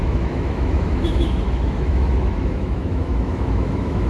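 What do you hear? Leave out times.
Buses running.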